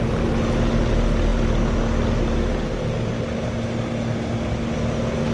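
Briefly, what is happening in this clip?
Vintage Carrier 38BA central air-conditioner condensing unit running: a steady compressor hum under the rush of its condenser fan.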